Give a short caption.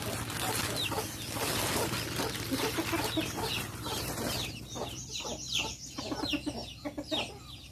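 Chickens clucking and calling.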